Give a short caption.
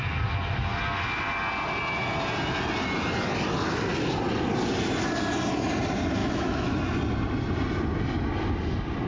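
Airliner's engines passing close by, loud, with whining tones sliding down in pitch as it goes past.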